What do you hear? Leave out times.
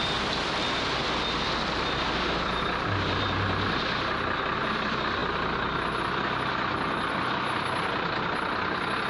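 Dump truck running under way, a loud continuous mechanical noise.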